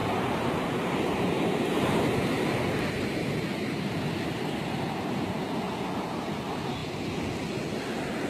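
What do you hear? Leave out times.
Ocean surf breaking on a sandy beach: a steady rush of waves.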